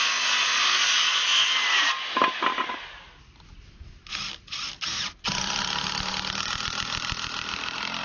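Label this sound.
power saw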